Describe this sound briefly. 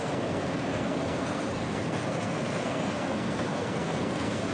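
A CSX GE AC44CW diesel locomotive approaching with its engine running.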